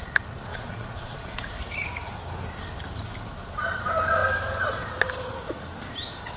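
One drawn-out animal call, starting about three and a half seconds in and lasting a little over a second, with a steady pitch, over scattered small clicks and a short high rising chirp near the end.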